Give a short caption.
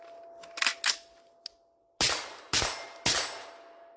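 Suppressed AR-15 carbine, fitted with a YHM Turbo K suppressor, fired repeatedly: sharp reports at uneven spacing, some single and some in quick pairs or triplets. A faint steady tone sits under the shots.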